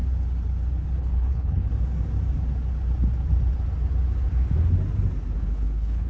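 Vehicle engine running with a steady low rumble, heard from inside the vehicle as it creeps slowly forward.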